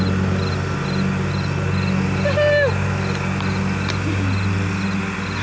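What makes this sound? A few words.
insects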